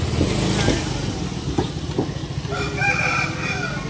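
A rooster crowing once, about two and a half seconds in, over a steady low rumble.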